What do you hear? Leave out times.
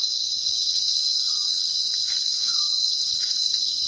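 Steady, high-pitched chorus of rainforest insects, unbroken throughout.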